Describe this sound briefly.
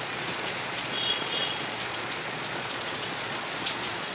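Torrential rain pouring steadily, a dense even hiss.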